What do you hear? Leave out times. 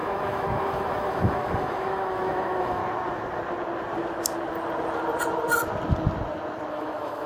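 Steady riding hum of a 2018 RadRover fat-tyre e-bike rolling on pavement at speed, with several pitched lines that sink a little as the bike slows.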